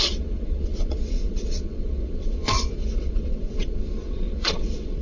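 Two sharp clicks of kitchen utensils while rotis are being made, the first about halfway through and the louder, a fainter one about two seconds later, over a low steady hum.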